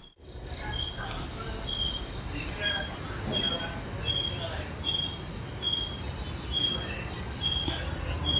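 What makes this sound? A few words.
cricket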